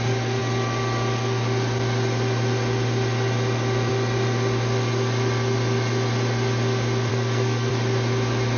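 Steady machine hum from a Mazak CNC lathe standing powered up at idle, a low drone with several held tones above it and no change in pitch.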